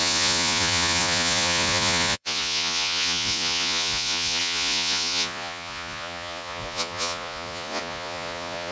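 Chicken pieces deep-frying in hot oil in a large aluminium wok, an even sizzling hiss, loudest at first as the raw marinated pieces go into the oil, then cutting and returning softer. Near the end a few sharp clicks as metal tongs knock against the pan.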